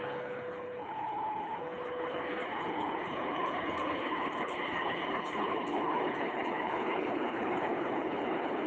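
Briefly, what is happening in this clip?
A passenger train hauled by a CC 203 diesel-electric locomotive passes at speed, with its wheels clattering over the rail joints.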